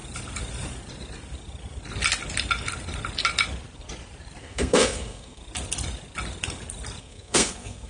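Boiled crawfish being pulled apart by hand over a plate: scattered small cracks and clicks of shell, with two louder sharp clicks about five seconds in and again about two and a half seconds later.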